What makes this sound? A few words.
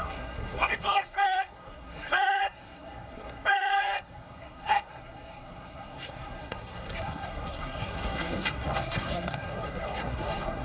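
horn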